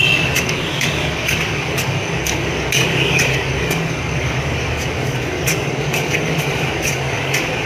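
Small metal hand trowel digging and scraping in garden soil: irregular light clicks, one or two a second, over a steady low hum. It opens with a brief high-pitched squeak.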